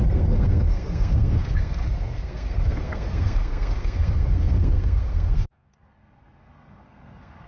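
Traffic and wind noise heard from a moving car, a strong, uneven low rumble that cuts off abruptly about five seconds in. After the cut there is a faint, steady low hum that slowly grows louder.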